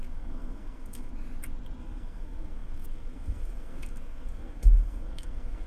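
A person sipping an iced coffee drink through a straw and swallowing, with faint scattered mouth clicks over a steady low rumble. A low thump comes about four and a half seconds in.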